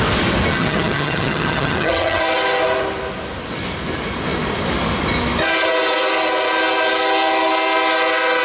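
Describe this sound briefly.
Freight cars rolling past with the clickety-clack of wheels over rail joints. An approaching CSX diesel locomotive sounds its multi-note air horn in the grade-crossing pattern: long, long, short.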